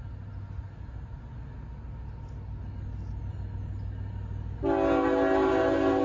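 CSX freight locomotive's air horn: one long blast, a chord of several notes, starts suddenly about five seconds in as the train nears the grade crossing. Before it, only a low steady rumble.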